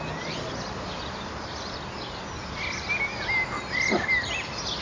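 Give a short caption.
Small birds chirping and singing in scattered short phrases over a steady low background rumble.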